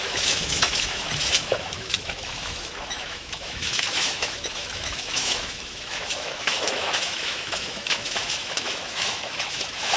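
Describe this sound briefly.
African elephants, adults and calves, wading and splashing in shallow muddy water, a steady rising and falling slosh with many small splashes. Birds call in the background.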